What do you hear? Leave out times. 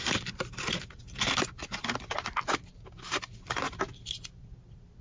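Hot Wheels blister-card packaging being cut and torn open, with quick rasping strokes of cutting, scraping and tearing. The sounds come in two spells.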